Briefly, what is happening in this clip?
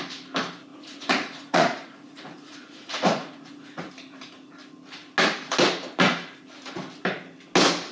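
Sneakered feet stomping and landing on a hard wooden floor during dancing.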